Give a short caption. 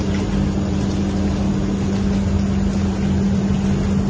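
Steady electric machine hum with a constant low tone from a sugarcane juice vending machine.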